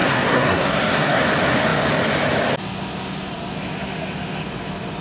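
Toyota Land Cruiser SUV's engine running hard and loud while the vehicle is stuck in deep mud. About two and a half seconds in, the sound cuts to a quieter, steady engine running, with a low hum.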